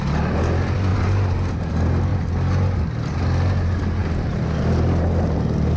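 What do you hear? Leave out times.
Hammerhead GTS 150 go-kart's 150cc single-cylinder engine running as the kart is driven, its pitch and level rising and falling with the throttle.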